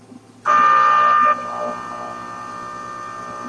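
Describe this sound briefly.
NEMA 23 stepper motors of a CNC 6040 router moving the axes during a touch-plate corner-finding probe routine.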